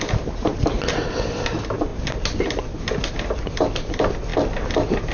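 Irregular small clicks and ticks of a hand screwdriver turning a screw into a plastic wheelie bar mount, the tool tip knocking in the screw head.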